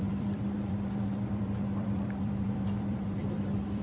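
A steady low machine hum with a constant droning tone, unchanging throughout.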